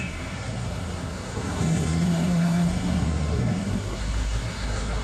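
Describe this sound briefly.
Car engines running as vintage and sports cars drive past one after another, with a steady low rumble.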